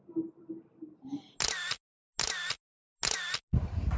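Camera shutter clicking three times, evenly spaced a little under a second apart, each click the same, then a sudden rush of noise near the end.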